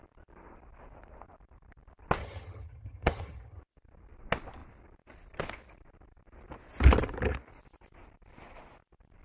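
Footsteps crunching through dry grass and brush, about one sharp crackle a second, with a louder, longer crackle of stems snapping about seven seconds in.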